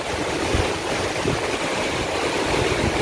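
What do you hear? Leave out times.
River water rushing and churning in fast, shallow rapids, a steady loud rush.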